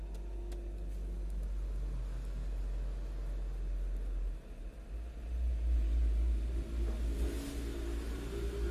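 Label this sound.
photocopier cover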